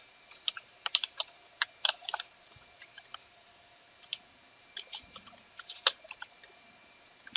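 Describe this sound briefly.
Computer keyboard being typed on.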